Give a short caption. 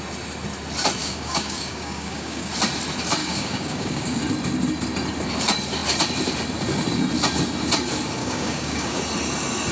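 Bangladesh Railway intercity passenger coaches rolling past close by: steady wheel-on-rail rumble with the clickety-clack of wheels striking rail joints, and a steady low hum underneath.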